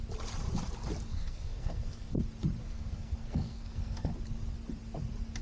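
Water lapping and slapping against a Skeeter bass boat's hull under a steady low hum, muffled, with scattered light knocks on the boat and one sharper knock about two seconds in.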